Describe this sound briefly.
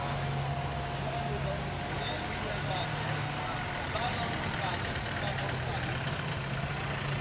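Engines of military off-road vehicles, a UAZ van and a UAZ jeep, running steadily as they drive slowly past on a dirt track, with people talking indistinctly.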